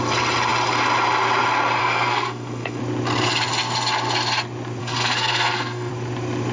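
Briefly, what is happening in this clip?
Wood lathe running with a steady hum while a hand-held turning tool cuts a spinning walnut blank, truing it up round.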